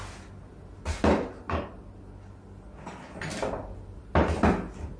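Bottles and toiletry containers being picked up and set back down on a dresser top: a string of short, hard clunks at uneven intervals, some in quick pairs.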